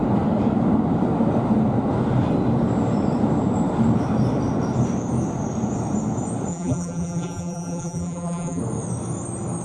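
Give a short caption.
Tokyo Metro Ginza Line 1000 series subway train running into an underground station and slowing to a stop. A loud rumble of wheels on rail fades as it slows.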